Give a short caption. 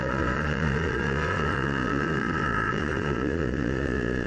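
2022 Yamaha R7's 689 cc parallel-twin engine running hard on track.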